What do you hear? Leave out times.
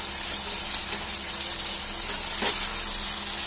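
Chicken in masala gravy frying in a pan with a steady sizzle, stirred with a wooden spatula that scrapes and knocks against the pan a few times. A steady low hum runs underneath.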